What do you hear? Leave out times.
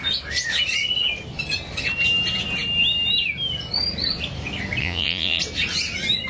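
Caged songbirds, including oriental magpie-robins, singing and chattering without a break: a dense overlapping mix of quick whistles, trills and harsh calls.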